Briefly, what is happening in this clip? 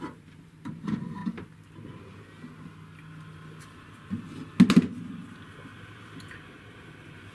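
Tools and small parts handled on a workbench: scattered clicks and taps.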